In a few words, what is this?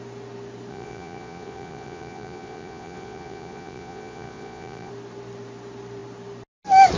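hum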